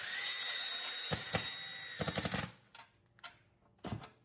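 Cordless power driver running for about two and a half seconds, driving a screw to fasten a leg onto a foam coyote manikin. A light knock follows near the end.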